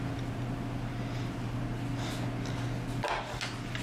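Plastic Play-Doh tool pieces being handled on a table: one sharp click about three seconds in and a fainter click just after, over a steady low room hum.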